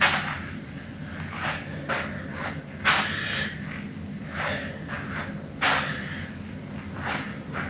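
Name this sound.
breathing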